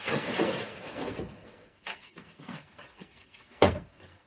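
Plastic bag rustling as a large hollow plastic dinosaur toy body is pulled free, a few small clicks, then a single sharp thud a little before four seconds in as the toy body is set down on the table.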